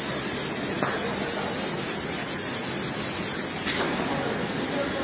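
Steady factory-floor background noise: a continuous hiss with machine hum and faint distant voices. The high hiss cuts off suddenly about three and a half seconds in.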